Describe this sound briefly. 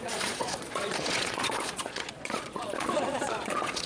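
Pickleball paddles hitting the plastic ball during rallies: sharp pops at irregular intervals, over indistinct chatter of players and people around the courts.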